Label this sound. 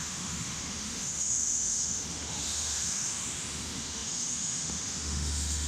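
train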